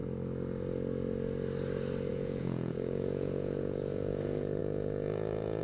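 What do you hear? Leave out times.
Honda Beat scooter's engine through an aftermarket WRC 'mber' racing exhaust, a deep loud note while riding under way. The pitch drops as the throttle is shut and climbs again several times.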